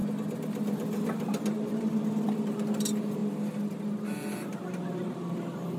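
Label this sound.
machine hum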